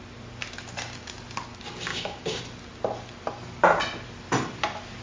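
Irregular clinks and scrapes of a metal utensil against a frying pan and a serving bowl as thickened soup is dished up, with a few louder knocks in the second half.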